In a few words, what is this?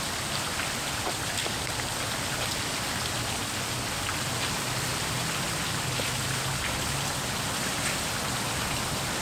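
fountain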